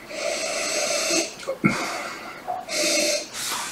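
A man sniffing whisky from a Glencairn glass held at his nose, about four soft breaths in and out through nose and open mouth.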